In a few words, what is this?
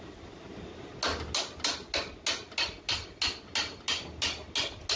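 hand tool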